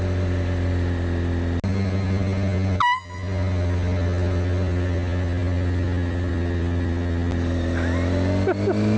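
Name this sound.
air horn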